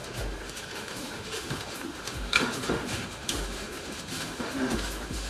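Indistinct voices of several people talking and calling out, with a few sharp clicks and low rumbles on the microphone.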